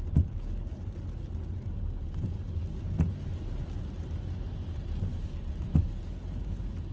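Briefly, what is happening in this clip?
Steady low road and tyre rumble of a car driving on wet pavement, heard from inside the cabin.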